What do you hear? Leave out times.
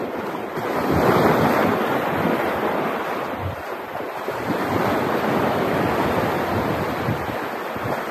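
Small waves washing up on a sandy beach.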